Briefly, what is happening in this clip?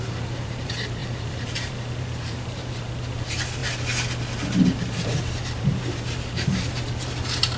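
Hands preparing food on a floured countertop: several sharp knocks of utensils on the counter.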